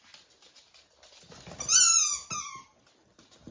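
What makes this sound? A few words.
puppy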